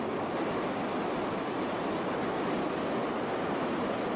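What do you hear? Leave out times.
Latefossen waterfall pouring down over rocks in full flow: a loud, steady rush of white water, heard up close from within its spray.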